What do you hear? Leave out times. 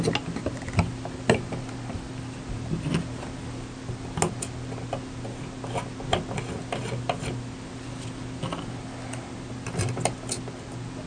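Scattered small clicks and taps of hard plastic and metal parts being handled as standoff legs are fitted to a Corsair Dominator Airflow memory fan housing and their screws hand-tightened. A faint steady low hum runs underneath.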